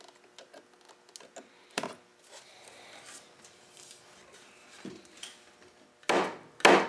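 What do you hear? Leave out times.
Hammer blows on the wooden frame of a teak Hans Wegner W2 chair, knocking at its glued joints to work them loose so the chair can be taken apart and re-glued. The sharp knocks come in short runs of two or three.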